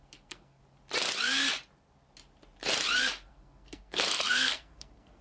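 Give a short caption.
Cordless drill-driver run in about six short bursts, each spinning up with a rising whine, as it drives out bolts at the camshaft timing-chain sprockets.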